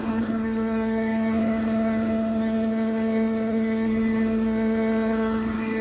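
Hydraulic power unit of a scrap-metal car baler running: its motor and hydraulic pump hum steadily at one pitch. A short knock sounds at the very start.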